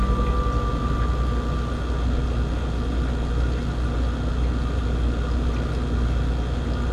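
Aquarium filter and aeration running: a steady low hum under a continuous hiss of bubbling water.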